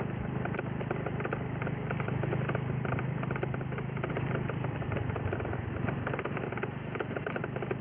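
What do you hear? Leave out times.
A two-wheeler's engine running as it is ridden, with steady road and wind noise; the engine note drops and rises a few times with speed.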